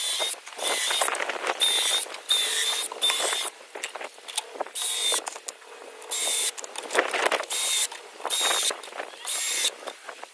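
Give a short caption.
Cordless drill running in about a dozen short bursts, each a high motor whine, as it bores holes into wooden boards.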